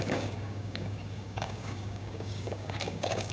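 Scissors and hands working at a cardboard parcel wrapped in a plastic mailer: scattered clicks, knocks and rustles of the packaging, with a cluster of knocks at the start and a few more snips and clicks near the end as the scissors cut into the wrapping.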